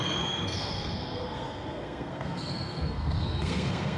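Volleyball rally on a hardwood court: sneakers squeak in short high tones and the ball is struck, most sharply about three and a half seconds in.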